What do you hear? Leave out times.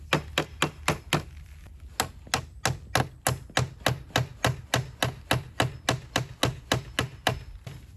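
Hatchet poll hammering nails into willow poles.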